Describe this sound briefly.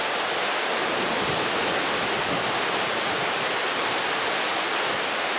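Tall waterfall plunging into a rocky gorge: a steady, loud rush of falling water.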